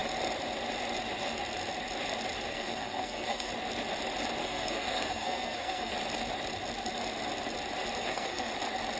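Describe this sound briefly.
Steady rumble and hiss of a ski bike's skis sliding over groomed snow while it is towed up a T-bar lift, with a light rattle of the frame.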